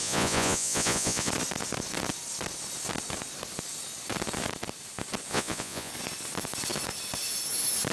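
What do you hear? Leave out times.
Freight cars rolling past close by: a rapid, irregular run of sharp clacks and clanks from the wheels and cars on the rails, over a steady high hiss.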